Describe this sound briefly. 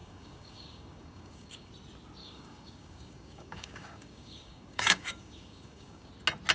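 A metal bracket knocking and clattering against the plastic shroud of a dual electric cooling-fan assembly as it is worked into place.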